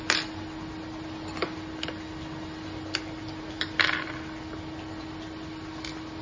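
Light clicks and taps of a small metal plate and a thin metal tool against an airsoft rifle's plastic trigger box as its bolt lock plate is taken off, a handful scattered through with the loudest about three and a half seconds in. A steady low hum runs underneath.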